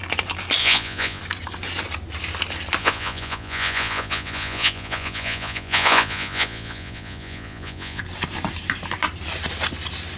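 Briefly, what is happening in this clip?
Plastic packaging crinkling and rustling as it is handled, pulled and torn open, with scattered light clicks and taps of small boxes and a case.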